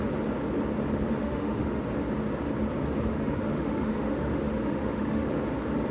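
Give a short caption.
2000 Bard 3-ton wall-mounted heat pump running steadily in cooling mode: the rush of the condenser fan's air over a steady low hum from the compressor.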